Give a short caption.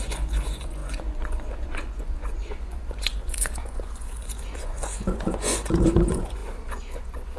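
Close mouth sounds of a person biting and chewing grilled sausage: soft wet clicks and smacks scattered through the chewing.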